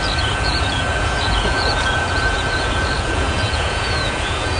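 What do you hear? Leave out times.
Boeing C-17 Globemaster III's four Pratt & Whitney F117 turbofan engines running at low taxi power: a steady whine over a low rumble.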